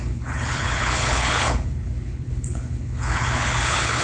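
A person blowing hard by mouth on wet acrylic paint to push it across the canvas: two long breathy blows of about a second each, with a short pause between, over a steady low hum.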